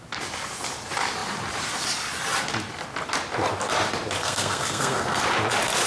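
Paper backing being peeled off a sheet of adhesive vinyl wrap and handled, a run of rustling and crinkling with a few sharper crackles, starting with a click about half a second in.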